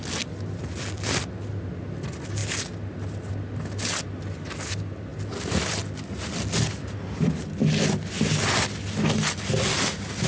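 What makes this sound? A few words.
paper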